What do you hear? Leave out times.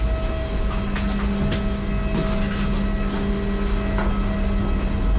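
Steady low machine hum and rumble at an airliner's door and jet bridge.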